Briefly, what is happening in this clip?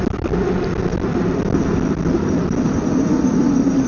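Wind rush and fat-tire road noise on a moving e-bike's action camera, with a whine that falls in pitch as the bike slows.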